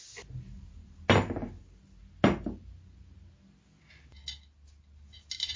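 Ceramic plates being set down on a table: two sharp clatters about a second apart, followed by lighter clinks near the end.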